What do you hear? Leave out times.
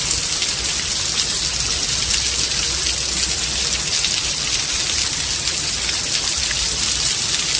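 Steady rain from a rainstorm, a dense, even hiss of many drops hitting surfaces.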